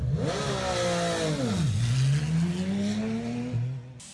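Porsche GT race car's engine pulling away from a pit stop: the pitch rises, drops sharply about two seconds in, then climbs steadily as the car leaves, fading near the end.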